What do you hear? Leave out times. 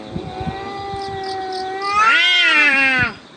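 Two cats in a territorial standoff yowling at each other: a string of long, wavering howls.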